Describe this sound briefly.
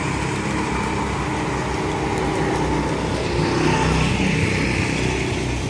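Go-kart engines running with a steady buzz as karts circle the track. The sound swells several times as karts come close and fades as they move away.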